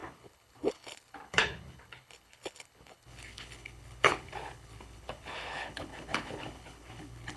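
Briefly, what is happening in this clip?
Wooden jig pieces being handled and set down on a plywood workbench: a scatter of sharp knocks and clicks.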